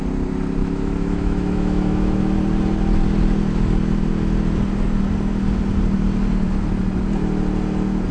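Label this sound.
motorcycle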